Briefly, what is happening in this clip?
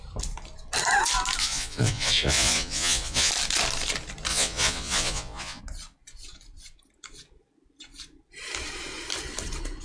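Foil wrapper of a Topps WWE trading-card pack being torn open and crinkled.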